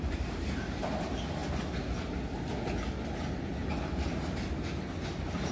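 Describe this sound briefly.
A freight train of tank wagons hauled by an ST44 diesel locomotive approaches and rolls past close by, growing steadily louder. The wheels clatter over the rail joints, with short high wheel squeals now and then.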